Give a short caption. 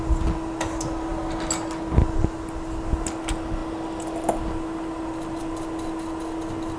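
A small electric motor, most likely a fan on the bench, hums steadily.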